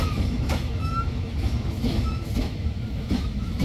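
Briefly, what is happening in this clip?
Stainless-steel passenger coaches of a train rolling past close by: a steady low rumble with the clickety-clack of wheels over the rail joints.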